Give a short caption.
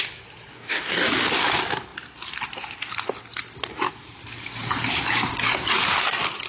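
Hands rummaging through dry leaves, twigs and plastic litter on the ground: irregular rustling and crackling in bursts, with a few sharp snaps.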